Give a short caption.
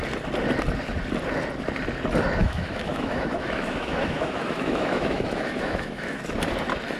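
Full-suspension enduro mountain bike riding fast down a rough forest trail, its tyres and frame clattering and knocking over rocks and roots, with wind buffeting the camera's microphone.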